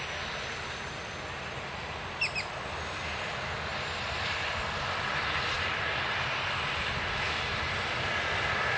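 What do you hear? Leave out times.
Twin-turbine AgustaWestland AW139 helicopter running on the ground during start-up, its rotor turning and its turbine whine slowly rising as it grows steadily louder.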